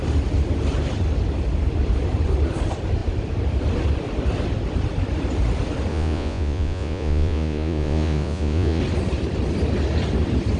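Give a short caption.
Freight train cars rolling past at speed: a steady rumble of steel wheels on the rails, with repeated clicks as the wheels cross rail joints.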